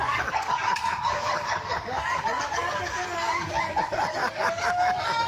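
People laughing in quick, cackling bursts over overlapping chatter.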